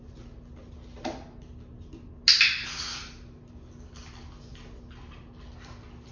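A puppy's paws scuffing and scraping on a small wooden board on a vinyl floor, with a brief knock and then a louder sharp clatter about two and a half seconds in.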